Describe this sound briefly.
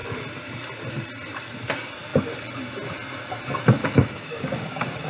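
Kitchen tap running steadily into a bowl of raw chicken drumsticks as they are rinsed and rubbed by hand.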